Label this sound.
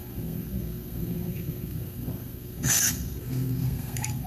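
touch sensor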